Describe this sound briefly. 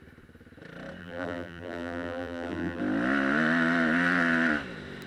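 Motocross bike engine being ridden hard, its pitch repeatedly climbing and falling as the rider opens and shuts the throttle.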